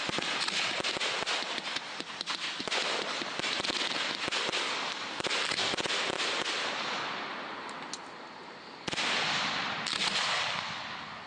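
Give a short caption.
Professional 1.3G display fireworks going off.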